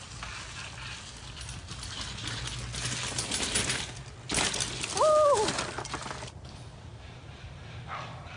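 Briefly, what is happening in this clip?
Mountain bike rolling down a leaf-covered dirt trail, its tyres crunching through dry leaves.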